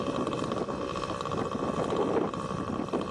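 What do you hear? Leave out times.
Small glow-fuel (nitro) engine of an RC buggy running with a steady, high-pitched drone, its pitch wavering slightly.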